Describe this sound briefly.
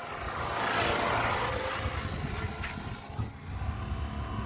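Honda Shine single-cylinder motorcycle riding past.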